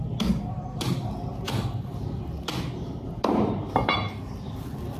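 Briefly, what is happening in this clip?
A butcher's cleaver chopping meat, a series of sharp knocks at a fairly even pace, about eight strokes.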